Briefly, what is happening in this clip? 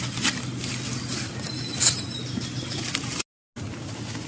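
Light, irregular crackling and rustling as hands pluck singed feathers from a grilled little grebe lying on a bed of leaves, over a steady low hum.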